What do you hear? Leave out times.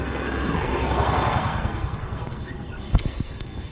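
A vehicle passing on the nearby road.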